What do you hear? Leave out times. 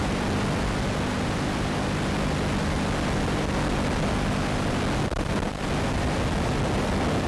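Loud, steady hiss with a low buzz of several unchanging tones, from the audio channel of an analog FPV video link recorded in the goggles.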